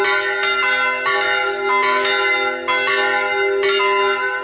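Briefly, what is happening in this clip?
Three church bells swinging and ringing together in full peal: bells tuned to c'', f'' and f-sharp'', one of them cast steel, with their clapper strikes falling thick and overlapping with no pause.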